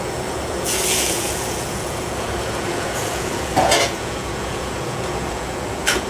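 Steel ladle stirring chole in a large steel pan: a metal clank about three and a half seconds in and a sharp clink of the ladle on the pan near the end, with a brief hiss about half a second in, over a steady background hum.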